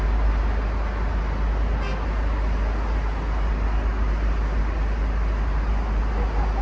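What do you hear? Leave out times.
Steady road traffic noise from cars on the road below, an even wash of tyre and engine sound with a constant deep rumble underneath.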